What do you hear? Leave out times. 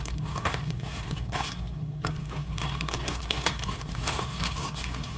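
Small plastic packaging bag being handled and opened, with irregular crinkling and rustling.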